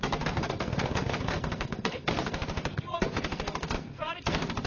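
Automatic gunfire in a close-range firefight: long strings of rapid shots with hardly a break, easing off briefly about four seconds in.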